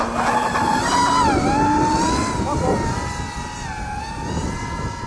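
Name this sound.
model airplane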